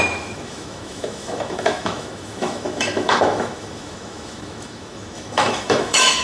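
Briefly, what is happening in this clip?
Kitchen containers and wooden utensils being handled and set down on a granite countertop.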